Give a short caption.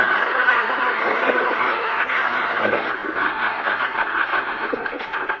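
Renault Clio R3 rally car's 2.0-litre four-cylinder engine and drivetrain heard from inside the cabin as the car slows after the stage.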